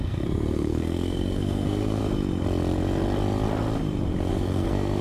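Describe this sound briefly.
Dirt bike engine running under load on a rough trail, its revs rising and falling over and over as the rider works the throttle.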